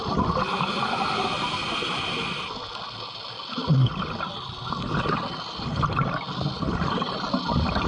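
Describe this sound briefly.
Scuba diving heard underwater: a diver breathing through a regulator.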